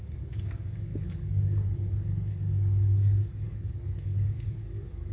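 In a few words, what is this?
cat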